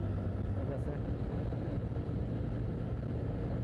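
Hero Splendor Plus XTEC motorcycle's small single-cylinder engine running steadily at cruising speed, under wind and road noise on the microphone.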